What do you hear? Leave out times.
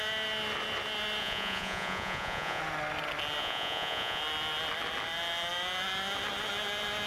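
IAME X30 125cc two-stroke single-cylinder kart engine at race pace, its pitch dropping each time the kart slows for a corner and climbing again as it accelerates out.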